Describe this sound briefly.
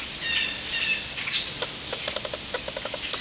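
A large flock of small black birds calling together: a dense chatter of short, overlapping chirps.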